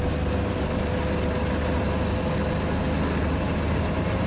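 Diesel engine of a Sherp all-terrain vehicle running steadily under way across snow, heard from inside the cab: a constant low drone with a steady mid-pitched whine over it.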